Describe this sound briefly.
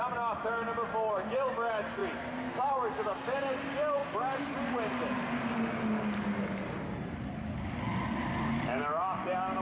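Street cars racing around an oval track, their engines rising and falling in pitch as they accelerate and lift. A voice talks over it at times.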